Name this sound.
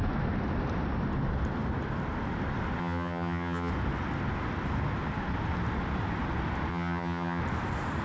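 wind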